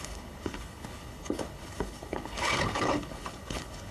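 A few faint, scattered knocks and a short rustle a little before the three-second mark, over quiet room tone.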